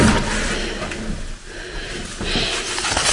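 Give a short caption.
Rustling and handling of old, dry magazine and newspaper pages as the magazine is opened.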